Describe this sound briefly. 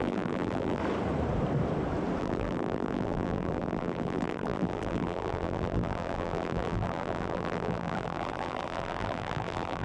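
Rushing white water of river rapids around a canoe, a steady loud wash, with wind rumbling on the microphone.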